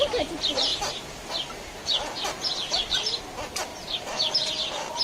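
Domestic hen clucking softly, with a run of short, high chirps repeating throughout.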